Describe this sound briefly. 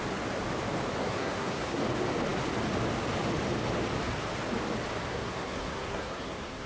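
Heavy rain pouring down in a thunderstorm, a dense steady hiss.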